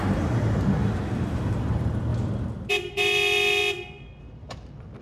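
Mitsubishi 3000GT VR-4 pulling up with its engine rumble fading away, then its horn sounded twice: a short toot and a longer honk of under a second. A faint click follows.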